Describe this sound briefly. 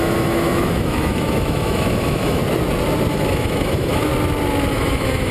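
Kawasaki ZX-9R's inline-four engine at speed on track under a constant rush of wind noise.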